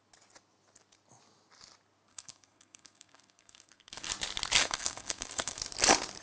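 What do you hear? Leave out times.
Foil wrapper of a trading-card pack being crinkled and torn open by hand.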